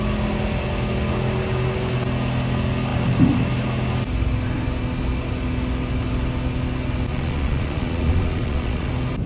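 A steady mechanical hum with several held tones. It shifts slightly about halfway through and stops abruptly near the end.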